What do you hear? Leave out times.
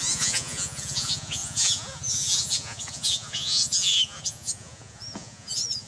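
Macaques squealing and squeaking.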